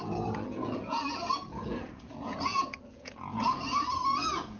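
A group of domestic pigs squealing and grunting as they crowd together, with repeated high squeals that bend up and down in pitch; the longest squeal comes about four seconds in.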